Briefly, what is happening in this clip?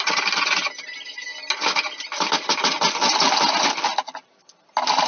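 Dry hand-plane wood shavings crackling and rustling as a hand crushes and stirs them, in several loud bursts with quieter rustling between.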